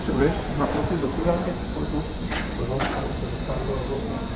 Grajska ulica, Maribor, Slovenia - corners for one minute
one minute for this corner: Grajska ulica 5